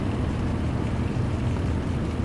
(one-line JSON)
{"title": "大竹村, Dawu Township - Traffic Sound", "date": "2014-09-05 12:02:00", "description": "Traffic Sound, The weather is very hot\nZoom H2n MS +XY", "latitude": "22.46", "longitude": "120.94", "altitude": "15", "timezone": "Asia/Taipei"}